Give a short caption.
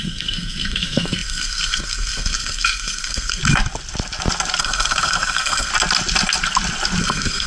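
Underwater noise picked up by a diving camera: a steady rushing hiss of water with low surges, broken by a few sharp knocks.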